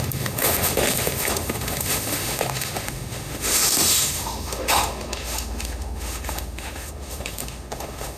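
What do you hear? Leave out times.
Bubble wrap and cardboard packaging being handled, cut with scissors and torn open by hand: irregular crinkling, rustling and tearing, with scattered sharp crackles.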